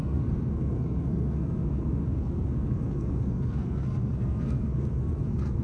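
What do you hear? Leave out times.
Airbus A340-300's four CFM56-5C jet engines at takeoff power, heard from inside the economy cabin.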